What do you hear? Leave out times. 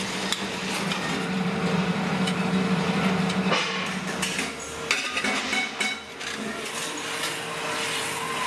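Metal-forming machinery working on milk can bodies.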